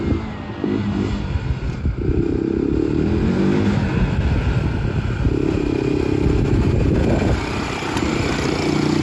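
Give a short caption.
A 1994 sport ATV's engine running and revving up and down repeatedly as the quad rides up close.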